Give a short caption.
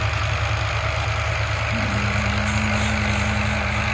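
Diesel farm tractor engine running steadily as it pulls a cultivator through ploughed soil, growing louder as it draws closer.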